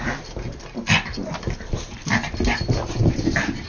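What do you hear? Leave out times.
Two Maltese dogs play-fighting.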